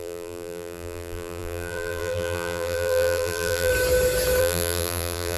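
Sydney Trains T set (Tangara) electric train standing at the platform with its doors open: a low steady rumble, joined about one and a half seconds in by a steady whining tone that lasts about three seconds.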